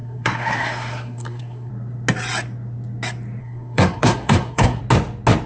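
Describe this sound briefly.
Metal spoon scraping and clinking through thick spaghetti sauce in a stainless steel pan.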